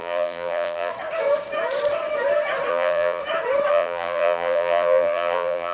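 Several beagles baying together on a rabbit's trail: a steady run of short, overlapping hound calls.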